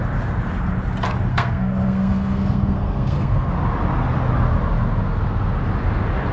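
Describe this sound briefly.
Road traffic on a busy street, cars passing one after another, their noise swelling and fading over a steady low rumble.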